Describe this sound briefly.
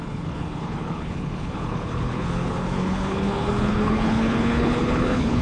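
Honda sport motorcycle riding at speed.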